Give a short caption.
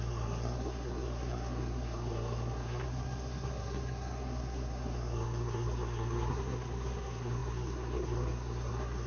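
Diesel engines running steadily at a low idle, the Mahindra 475 DI tractor close by and the JCB 3DX backhoe loader working just behind it. The level swells and dips a little a few times.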